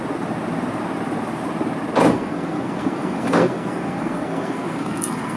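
Steady background hum with two short, sharp knocks, about two seconds in and again a little over a second later.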